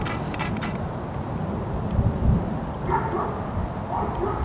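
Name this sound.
dog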